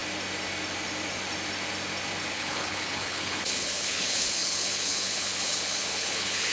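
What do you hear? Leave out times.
Steady machine noise of a beer bottling line: a constant hum with several low tones under a hiss.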